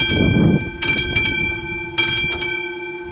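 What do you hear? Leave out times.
Level-crossing warning bell (the classic bell of an AŽD 71 crossing signal) ringing steadily.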